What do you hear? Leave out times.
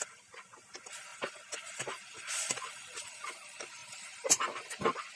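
Wooden spatula scraping and knocking against a kadai while fish pieces are stirred into a sizzling masala gravy.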